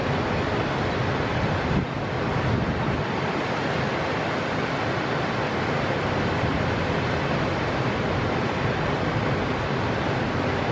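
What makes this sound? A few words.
waterfall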